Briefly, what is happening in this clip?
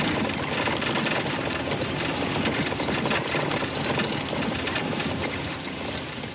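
Engine running and a vehicle rattling as it travels, heard from inside the passenger compartment.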